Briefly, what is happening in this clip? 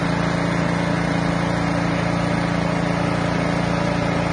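Small stationary engine running steadily at constant speed, driving a fish-feed pellet machine under load as it is fed a dry mix and extrudes pellets.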